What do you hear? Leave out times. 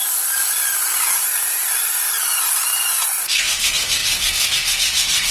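Hand rasp and file strokes scraping a beech axe handle, in several short cut-together stretches.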